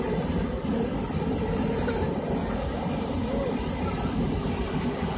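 Hot air balloon's propane burner firing overhead: a loud, steady rushing noise with no break.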